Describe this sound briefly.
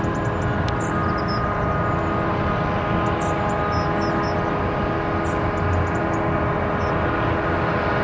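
Claas self-propelled forage harvester chopping maize: a steady engine and machinery drone.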